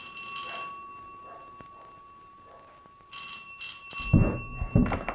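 A doorbell rung twice, about three seconds apart, each ring fading slowly, followed by a few loud thumps near the end.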